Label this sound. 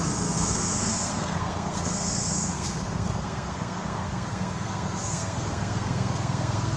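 traffic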